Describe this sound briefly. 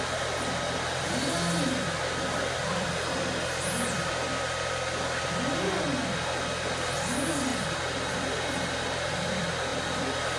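Gantry motors of a CNC laser cutting table whining as the head travels, each move a pitch that rises, holds and falls. The first moves are long.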